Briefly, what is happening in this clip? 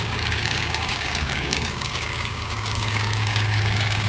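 Handheld gas torch burning steadily, a hissing rush with a low rumble, its flame held on a brass radiator core to heat the seam for soldering.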